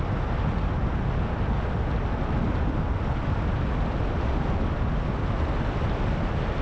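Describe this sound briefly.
Steady road and wind noise of a car being driven.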